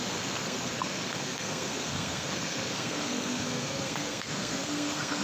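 Steady rush of a waterfall, with a few sharp taps of a knife on a wooden cutting board as garlic is cut: two around a second in and two more around four seconds in.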